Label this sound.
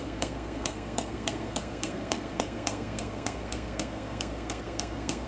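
adjusting instrument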